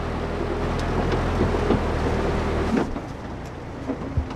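4x4 jeep engine running with a steady low hum as it drives over rough, rocky ground, with a broad rushing noise and scattered knocks and clatters. About three seconds in the engine hum drops away, leaving a quieter rushing noise with a few knocks.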